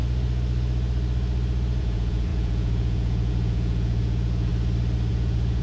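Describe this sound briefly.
Single-engine light aircraft's engine and propeller droning steadily, heard from inside the cockpit during the landing approach.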